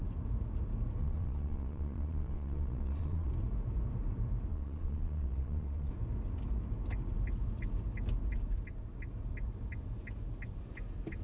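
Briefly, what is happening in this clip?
Car running on the road, heard from inside the cabin as a steady low rumble.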